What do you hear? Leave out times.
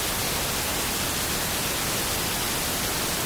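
Steady white noise: an even, unchanging hiss, brightest in the treble.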